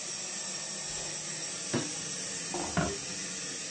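A steady hiss, with two brief knocks about two and three seconds in.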